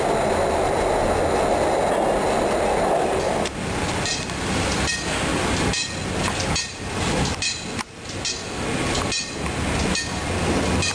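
Passenger train running on its rails: a dense, steady rumble echoing inside a tunnel gives way about three and a half seconds in to looser, uneven rattling and clacking of the wheels and cars in the open.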